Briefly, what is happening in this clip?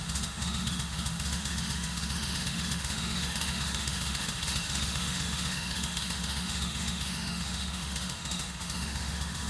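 An engine idling steadily, a continuous low rumble that stays even throughout.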